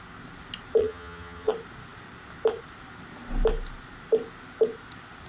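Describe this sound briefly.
Key clicks from an INQ 1 slider phone as its navigation pad is pressed to move through menus.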